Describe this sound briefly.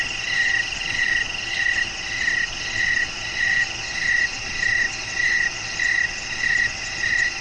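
Night-time chorus of chirping insects and frogs.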